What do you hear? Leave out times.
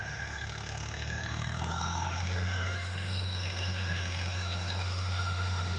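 Case IH JX50T tractor's diesel engine running steadily under load while pulling a rotary tiller through the soil.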